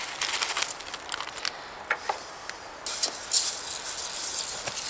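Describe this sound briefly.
Rice being stirred into a pot with a utensil.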